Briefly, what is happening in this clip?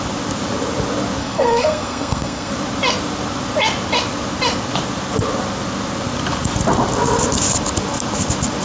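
Grey tabby cat making short chirps and chirping meows, the sounds a cat makes when it is eyeing a bird as prey.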